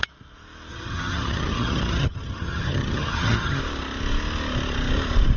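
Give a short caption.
Dirt bike engine running and revving on the move, its pitch rising and falling with the throttle, with knocks and clatter from the bike over a rough trail.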